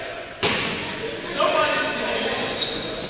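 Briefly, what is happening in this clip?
Basketball game in an echoing gym: a ball bouncing on the hardwood floor as it is dribbled, sneakers squeaking briefly, and players' voices calling out.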